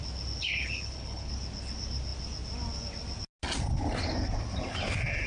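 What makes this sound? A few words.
insects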